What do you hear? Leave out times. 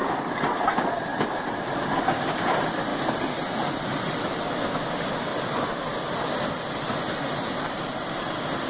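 LNER A3 Pacific steam locomotive 60103 Flying Scotsman and a coach rolling slowly past, wheels clicking and knocking over the rail joints at irregular intervals over a steady rumble.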